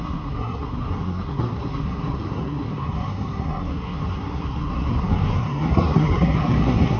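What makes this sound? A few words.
garbage truck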